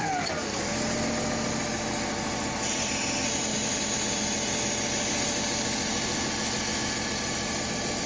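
Engine of a large-tyred heavy machine idling steadily. A higher hiss joins about two and a half seconds in.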